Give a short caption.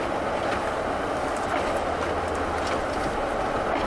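Steady tyre and road noise from a Ford Grand Marquis driving on a snow-covered road, heard inside the car.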